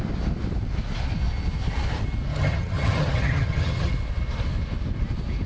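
Steady low rumble of a CSX freight train of autorack cars rolling past and away, mixed with wind buffeting the microphone.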